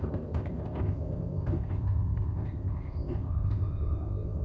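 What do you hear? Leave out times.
Ghost train car rolling along its track: a steady low rumble from the wheels, with a few sharp knocks and clacks along the way.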